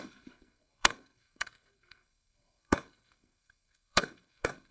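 Rifle shots on a highpower match firing line: about six sharp cracks at uneven intervals, each with a short echoing tail, and a fainter crack about one and a half seconds in.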